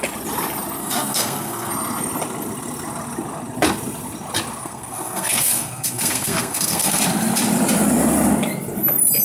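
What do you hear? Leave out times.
Natural-gas-powered automated side-loader garbage truck working its hydraulic arm to grab, lift and dump wheeled carts. The engine and hydraulics swell in two long cycles, with loud bangs as the carts are shaken out and knocked back down, and short high squeals near the top of each cycle.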